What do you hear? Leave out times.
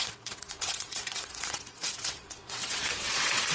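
Plastic bubble wrap crinkling and crackling as it is pulled and unwrapped by hand.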